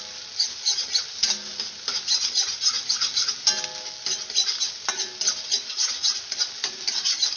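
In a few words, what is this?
frying egg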